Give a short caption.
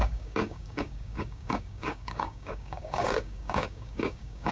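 Close-miked biting and chewing of chunks of natural chalk.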